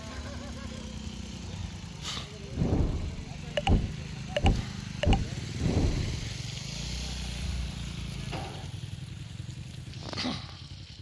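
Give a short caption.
Steady low rumble of vehicle and construction-machinery engines.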